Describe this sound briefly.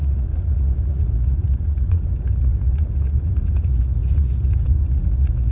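Steady low rumble of a car driving, engine and tyres heard from inside the cabin.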